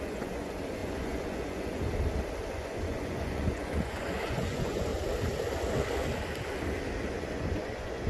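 Wind buffeting the microphone while moving along at speed: a steady, fluttering low rush with no distinct tones.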